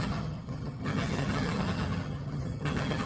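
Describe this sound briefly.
Double-stack intermodal freight cars rolling past at speed: steel wheels rumbling and clattering on the rails in a steady, rhythmic clickety-clack.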